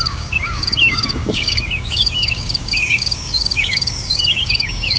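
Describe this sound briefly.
Outdoor birdsong: many short, high, gliding chirps from small birds over a fast, even, high-pitched pulsing and a steady low rumble.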